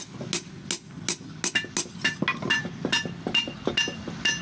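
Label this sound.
hammer, angle grinder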